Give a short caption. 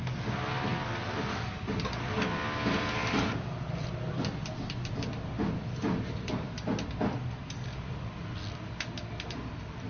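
Ratcheting torque wrench clicking in short runs as the clutch-cover bolts on a Honda CRF150 engine are tightened, with a few sharper clicks standing out, over a steady low hum.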